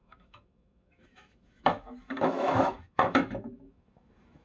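Plastic casing halves of an Inse S600 cordless vacuum being pulled apart: a sharp snap, about a second of plastic scraping and rubbing, then two more snaps close together.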